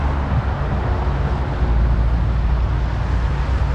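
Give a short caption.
City traffic on a wet road: car tyres hissing on the wet asphalt, swelling and fading as vehicles pass, over a steady low rumble.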